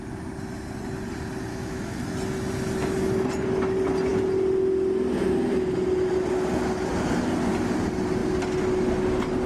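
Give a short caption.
Heritage British Rail diesel locomotives of classes 31, 37 and 73 thrashing at full power as they haul a passenger train.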